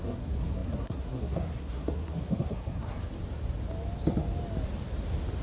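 Steady low rumble of wind on the microphone, with faint scattered voices of people in the garden and a few light clicks.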